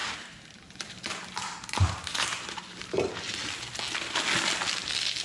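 Plastic wrapping crinkling and rustling as a battery cell is pulled out of its bag, with many sharp crackles and a thump about two seconds in.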